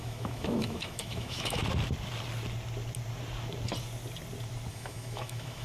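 A spinning rod and reel being cast from an inflatable boat: a dull thump with a swish about one and a half seconds in, then a few light clicks of the reel, over a steady low hum.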